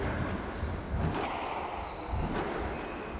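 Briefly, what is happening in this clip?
A squash rally: the ball is struck by rackets and smacks off the court walls in a quick, irregular run of sharp thuds.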